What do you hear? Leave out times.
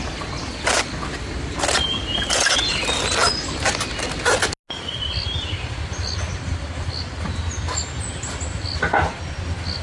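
Cabbage heads being handled and set into a woven plastic basket: scattered short thumps and leaf rustles. Small birds chirp now and then in the background.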